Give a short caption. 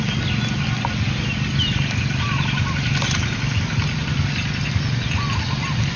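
Small birds chirping over a steady low hum.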